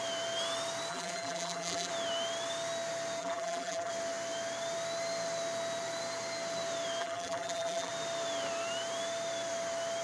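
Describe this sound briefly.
Shark Navigator NV22 upright vacuum running through its hose with an air-driven turbo brush tool: a steady motor whine under a higher whine that rises and dips as the turbo tool is worked over upholstery and carpet, the brush still spinning on both.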